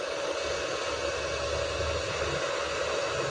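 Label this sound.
hiss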